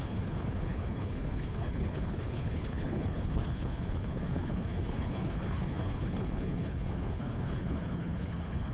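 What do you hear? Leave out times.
Steady, loud rush of wind and road noise on the microphone of a motorcycle riding at speed, with the engine running underneath.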